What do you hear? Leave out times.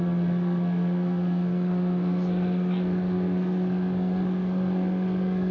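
Audi S3 2.0 TFSI turbocharged four-cylinder in a modified VW Caddy, heard from inside the cabin under hard acceleration.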